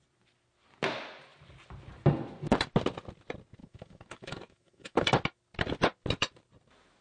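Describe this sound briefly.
Steel flat bar being handled on a wooden workbench.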